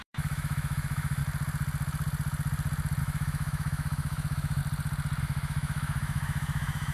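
Beta Alp 200's single-cylinder four-stroke engine idling with a steady, even beat, after a short break in the sound near the start.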